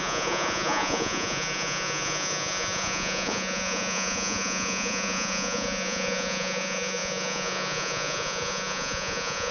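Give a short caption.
Electric grinding mill of the kind used to make sesame-oil paste running steadily, a motor hum with grinding noise as it turns out brown paste.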